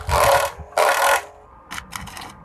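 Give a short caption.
Homemade mini grass chopper, driven by a salvaged toy-car electric motor, running with a steady whine while grass stalks are fed in, making loud bursts of chopping noise one after another.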